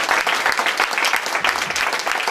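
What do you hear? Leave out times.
Audience applause: many people clapping steadily, dense and even, ending as speech resumes.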